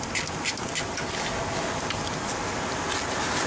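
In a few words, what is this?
hand tool work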